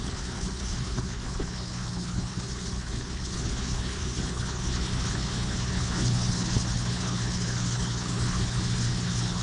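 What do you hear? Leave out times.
Boat engine running steadily.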